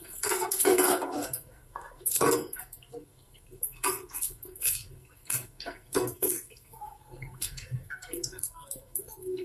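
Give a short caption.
Metal tongs and a slotted server clinking and scraping against an aluminium saucepan as syrup-soaked malpuas are lifted out of the sugar syrup. The clicks are scattered and irregular.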